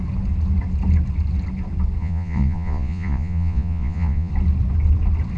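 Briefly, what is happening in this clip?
Water rushing along the hulls of a Challenger racing trimaran under sail.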